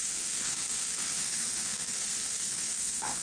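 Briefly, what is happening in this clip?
Köfte and lamb sausages sizzling on a barbecue grill with flames flaring up: a loud, steady hiss, with a few short cracks now and then.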